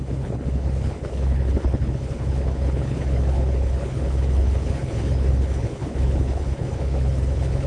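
Wind buffeting the microphone in uneven gusts on the deck of a moving ro-ro car ferry, over the steady low drone of the ferry's engines.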